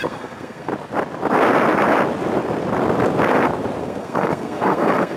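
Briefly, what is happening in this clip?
A telephone ringing.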